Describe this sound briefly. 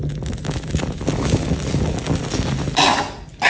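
Flaming liqueur sizzling and hissing as it is poured for crepes Suzette.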